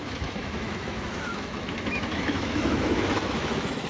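A Great Coasters International wooden roller coaster train running past on its wooden track. The sound grows to its loudest about three seconds in, then falls away near the end.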